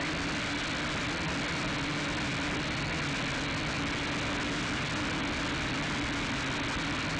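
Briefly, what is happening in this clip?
Syma X5C quadcopter's small electric motors and propellers buzzing loudly and steadily, close to the onboard camera's microphone, with a held hum whose pitch wavers slightly over a dense hiss.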